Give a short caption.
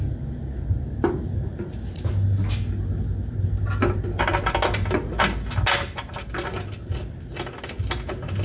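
Light metallic clicks and clinks from metal brackets and parts being handled under a truck's chassis, scattered irregularly with a couple of sharper knocks, over a low hum that comes and goes.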